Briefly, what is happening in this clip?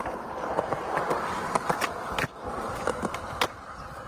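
Skateboard wheels rolling on smooth concrete, with a run of sharp clacks as the board's trucks and tail hit the edge and top of a concrete ledge.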